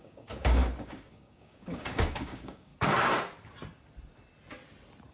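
Several kitchen knocks and clatters. The first, about half a second in, is a loud thump. A lighter knock comes in the middle. Just after it comes another loud clatter that rings briefly, then a couple of faint taps near the end.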